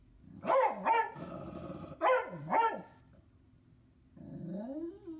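A dog barking at something outside the window: two pairs of sharp barks, a low growl between them, then a drawn-out cry near the end that rises and falls.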